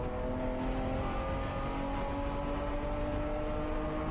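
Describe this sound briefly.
BMW E30 Spec E30 race car's engine heard from inside the cockpit at racing speed, its pitch climbing under acceleration and dropping back several times, over steady road and wind noise.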